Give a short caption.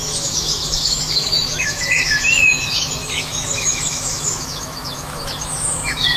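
A dense chorus of small songbirds chirping and trilling without a break, many quick high notes and short falling sweeps overlapping, over a faint steady low hum.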